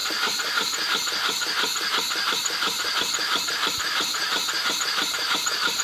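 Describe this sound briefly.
Homemade single-cylinder, double-acting model steam engine running on compressed air, with a fast, even beat of exhaust puffs as the flywheel spins.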